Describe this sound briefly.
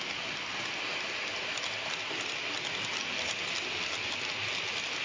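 H0-scale model freight train, hauled by a red ÖBB electric model locomotive, running along the layout's track: a steady whine with many small clicks from the wagons' wheels.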